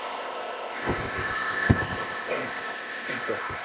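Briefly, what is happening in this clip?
Heat gun blowing steadily: an even hiss of hot air with a constant hum and whine, being passed over the surface to clear a blemish.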